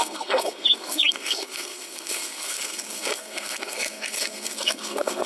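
Leaves rustling and scattered clicks from hands working through garden plants, with two short, high bird chirps about a second in.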